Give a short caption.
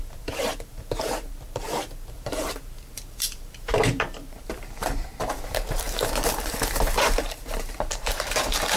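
A cardboard trading-card box being torn open and its wrapped card packs crinkling and rustling as they are pulled out and handled, with many short crackles and a few longer tearing stretches.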